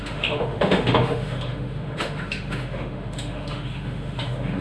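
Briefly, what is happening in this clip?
Two people eating rice and curry with their hands from stainless steel plates: fingers mixing and scooping the rice against the metal, giving irregular clicks and scrapes, along with chewing.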